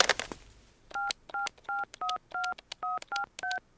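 Touch-tone desk telephone being dialled. A few clicks as the handset comes off the cradle, then a quick, even run of about nine short two-note keypad beeps, roughly three a second, as a number is keyed in.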